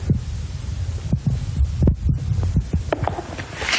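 Close-miked chewing of a snack: about ten soft, irregular crunches and mouth clicks over a steady low hum.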